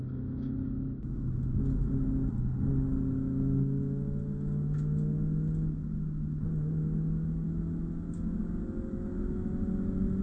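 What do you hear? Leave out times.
BMW E36 318is four-cylinder engine heard from inside the cabin while driven hard on a circuit.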